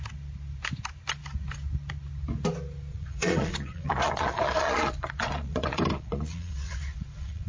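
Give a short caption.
Scattered clicks and taps of hands handling the plastic housing of a STIHL MS170C chainsaw as the top cover comes off and the air filter is handled.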